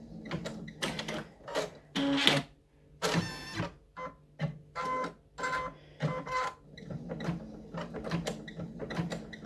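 Brother Quattro 2 6700D embroidery machine slowly sewing a bean stitch, running back and forth over the same line: an uneven run of short stitching sounds with brief pauses between them.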